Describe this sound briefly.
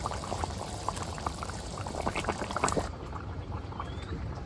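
Watery cooking sounds from a pot of fish curry: liquid splashing and bubbling with many small pops.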